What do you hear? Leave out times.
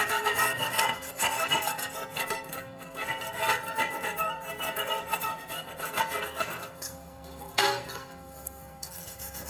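Slag being chipped and scrubbed off a 7018 stick weld on steel plate.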